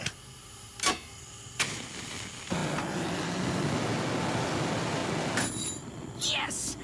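Two sharp clicks, then a cutting torch hissing steadily for about three seconds as it cuts through a steel handcuff chain. The hiss starts near three seconds in and stops abruptly.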